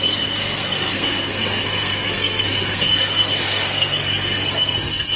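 Lathe running with a drill cutting into a gearbox housing, giving a steady high-pitched squeal over a low machine hum.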